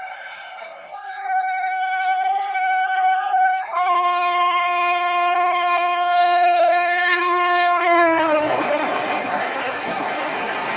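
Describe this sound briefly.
Electric locomotive of an Indian Railways express sounding a long horn blast as it approaches at speed.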